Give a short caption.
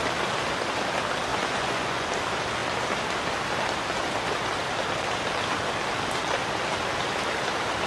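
Light rain falling steadily: a soft, even patter with a few sharper drops here and there.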